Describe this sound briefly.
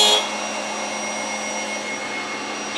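Table-mounted router with a 6 mm straight bit cutting spline slots through the mitred corners of a wooden box.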